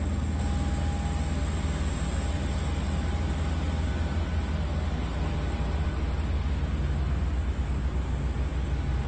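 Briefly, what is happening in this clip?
Steady jet whine and rumble from a parked Malta Air Boeing 737 airliner, with a high whistle and a lower hum over the noise.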